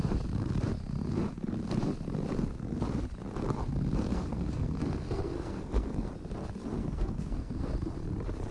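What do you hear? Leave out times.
Wind buffeting the microphone in a steady low rumble, with footsteps crunching in snow.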